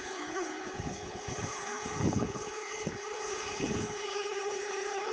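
Radio-controlled racing power boat engines running flat out across the water, a steady high-pitched whine. A few low bumps sound under it.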